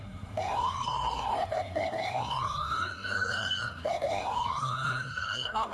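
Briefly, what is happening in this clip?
Police car sirens, several overlapping, wailing and yelping with pitch sweeping up and down over a low rumble.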